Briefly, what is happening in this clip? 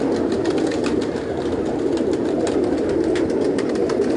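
A large flock of domestic pigeons cooing together in a dense, steady chorus.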